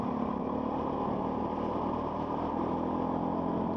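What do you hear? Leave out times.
Dirt bike engine running continuously as it is ridden along a rough dirt trail, its revs rising and falling with the throttle. It is heard from a helmet camera.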